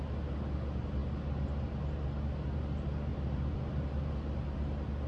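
Steady outdoor ambience: an even rushing noise with a low rumble underneath and no distinct events.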